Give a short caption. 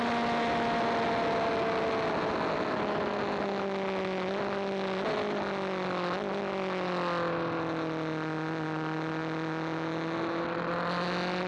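Sport motorcycle engine heard on board at speed under heavy wind rush.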